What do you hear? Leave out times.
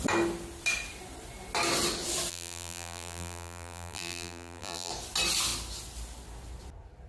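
Metal spatula scraping and knocking against a wok as stir-fried cauliflower is scooped out onto a plate: about eight sharp scrapes and clanks at irregular intervals.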